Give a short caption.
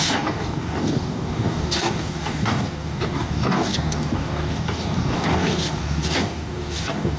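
Hitachi hydraulic excavator's diesel engine running steadily while the bucket digs into soil and rubble, with irregular knocks and scraping clatter throughout.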